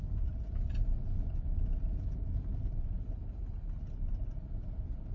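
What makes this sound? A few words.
pickup truck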